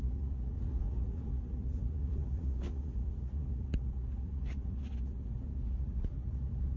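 Steady low rumble of a Mercedes-Benz truck's engine and road noise heard inside the cab as it creeps along in traffic, with a few scattered sharp clicks or knocks from the cab around the middle.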